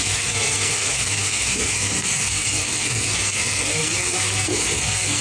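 A steady high hiss, with faint voices in the background.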